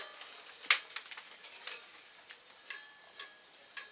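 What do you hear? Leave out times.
A few light, sharp clicks and knocks at irregular intervals.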